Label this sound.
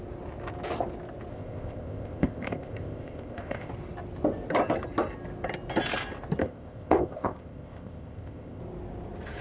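handling noise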